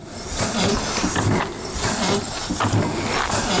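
Small antique vertical steam engine with a 4-inch bore and 6-inch stroke, running on compressed air rather than steam, its exhaust giving a rhythmic hiss that surges with each stroke, along with the clack of its moving parts.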